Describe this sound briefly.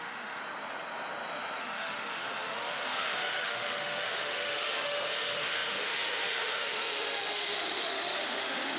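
Boeing 747-400 on final approach, its four jet engines growing louder as it comes closer.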